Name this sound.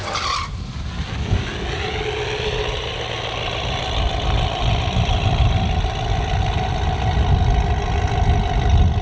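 car engine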